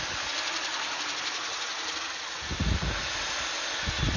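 Electric belt sander running on a glued-up hardwood panel with light pressure, knocking dried glue off the surface, a steady loud abrasive whir. Two short low thumps come about two-thirds of the way through and again near the end.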